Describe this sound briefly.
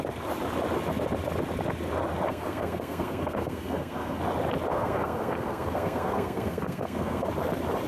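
Wind buffeting the microphone, with sharp knocks and rattles from a fishing rod on the boat.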